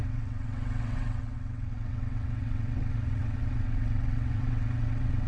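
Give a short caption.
Engine aboard an outrigger fishing boat running with a steady, loud low drone. The sound dips briefly a few times.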